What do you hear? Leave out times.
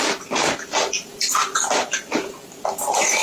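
Close-miked wet chewing of gelatin jelly packed with small pearls: a dense run of sticky clicks, squishes and pops.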